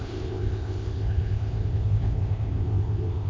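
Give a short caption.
Heavy diesel dump trucks on a dirt haul road.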